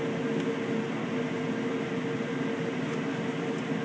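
Steady hum of commercial kitchen machinery, with a constant mid-pitched tone running through it.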